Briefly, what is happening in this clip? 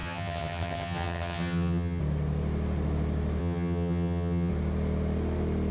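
Turbocharged BMW E36 M3 drift car engine running on a chassis dyno during tuning.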